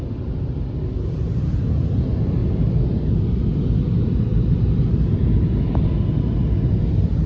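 Istobal M'Start rollover car wash running, its green and black Carlite side brushes spinning and scrubbing against the car, heard from inside the car's cabin as a steady low rumble.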